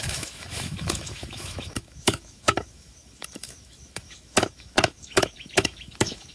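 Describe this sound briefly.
Machete chopping a fish on a round wooden chopping block.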